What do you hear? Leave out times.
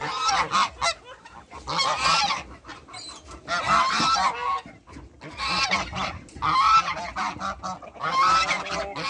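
A flock of domestic geese honking.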